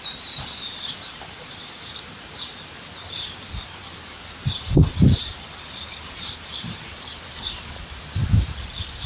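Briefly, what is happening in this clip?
Small birds chirping and twittering in quick, high bursts throughout.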